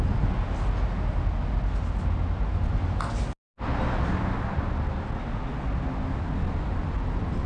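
Steady low rumble of outdoor urban background noise, like distant road traffic. It cuts out completely for a moment about three and a half seconds in.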